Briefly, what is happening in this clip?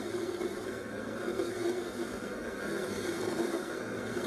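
Cold-cut chop saw running steadily, its slow-turning toothed circular blade cutting through a metal bar clamped in the vise.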